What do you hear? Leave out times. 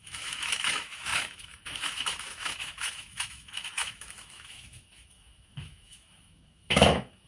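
Thin liner sheet crinkling and rustling as it is spread over a metal baking tray and smoothed by a gloved hand.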